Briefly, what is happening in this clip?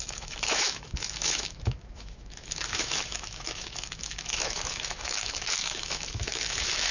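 2019 Bowman Baseball hobby pack foil wrappers crinkling and tearing open, mixed with trading cards being shuffled and sorted by hand: an irregular run of crackles and sharp rustles.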